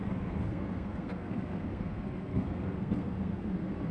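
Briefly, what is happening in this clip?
Passenger train running at speed, heard from aboard: a steady rumble of wheels on rails and rushing air.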